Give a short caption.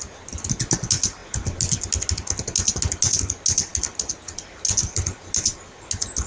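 Typing on a computer keyboard: quick runs of key clicks in bursts, with short pauses between them.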